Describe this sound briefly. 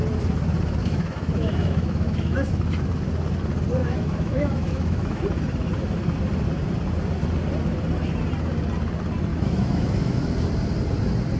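Outdoor street ambience: a steady low hum of traffic and engines with indistinct voices of passersby.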